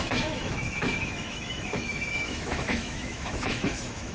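Passenger train coaches rolling slowly past, their wheels clacking over rail joints in slow, uneven clicks about a second apart, with a thin wheel squeal over a steady rumble.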